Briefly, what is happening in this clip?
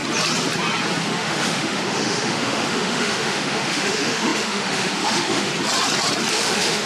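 Outdoor ambience.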